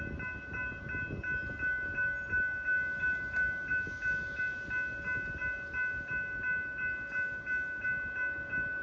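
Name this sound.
crossing bell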